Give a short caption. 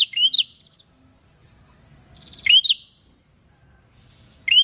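Caged prenjak songbird calling persistently ('gacor').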